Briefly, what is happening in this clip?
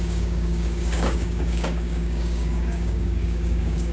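Steady low hum of a window-type room air conditioner running.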